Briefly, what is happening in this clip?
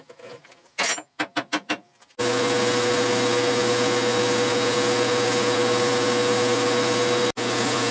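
A chuck key clicking and clanking in a three-jaw lathe chuck as an aluminium blank is tightened, with a few sharp metal clicks.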